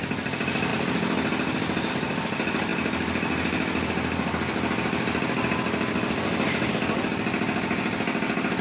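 A motor or engine running steadily with a constant drone, with a short sharp knock right at the start.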